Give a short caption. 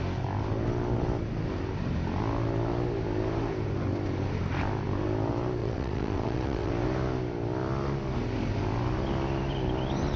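ATV engine running while riding, its pitch rising and falling over and over as the throttle is worked, with rattling from the machine over the rough ground.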